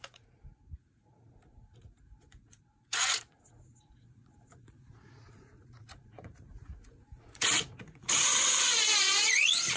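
Cordless drill driving a screw down: two short bursts of the motor, then a longer run of about two seconds near the end, its pitch dipping and rising as the screw takes up.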